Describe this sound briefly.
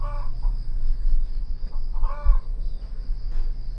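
Chicken calling repeatedly.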